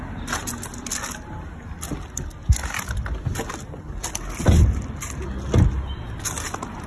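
Footsteps crunching on gravel, then two heavy thumps about a second apart near the middle: the doors of a Land Rover Discovery being shut.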